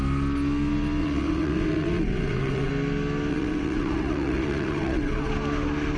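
Motorcycle engine under hard acceleration, heard from on the bike: its pitch climbs steadily and drops briefly at two upshifts, about one and a half and four and a half seconds in, over a steady rush of wind and road noise.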